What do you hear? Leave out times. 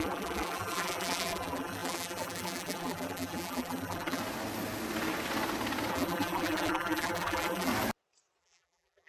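Large military helicopter hovering low overhead: a steady, dense rotor and turbine din mixed with rushing downwash.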